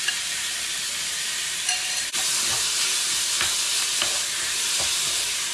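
Marinated stir-fry beef sizzling as it fries in a hot pan, with a few short clicks of a utensil stirring against the pan.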